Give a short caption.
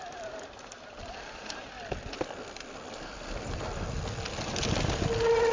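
Mountain bike riding over a rough trail.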